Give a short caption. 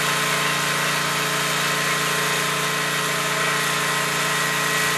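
Hydraulic drive head and its power unit running steadily, turning a helical pier down into the ground, with a steady hum.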